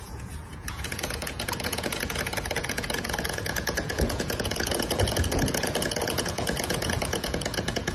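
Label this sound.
parrot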